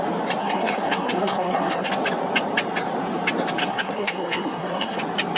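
Cinnamon bittern chicks begging at the nest: short, sharp high calls, several a second at an uneven pace, over a steady low background hiss.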